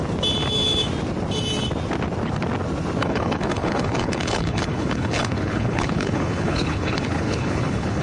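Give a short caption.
Wind rushing over the microphone and the steady running noise of a vehicle travelling at speed on an open road.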